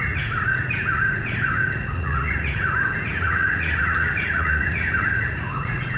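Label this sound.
birds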